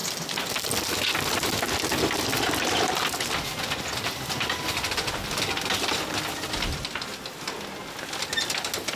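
Food sizzling and bubbling as it cooks at a street-food stall, a rain-like crackle with many scattered clicks and clatter of utensils throughout.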